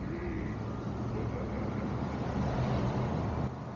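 Road and wind noise from a moving pickup truck over a low engine hum, growing louder and then stopping abruptly shortly before the end.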